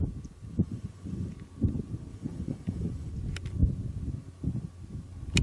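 Wind buffeting the camera microphone in uneven low gusts, with three short sharp clicks.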